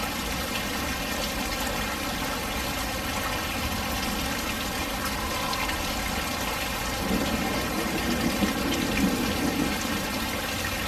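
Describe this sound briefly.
Steady heavy rain falling, with water pouring and splashing.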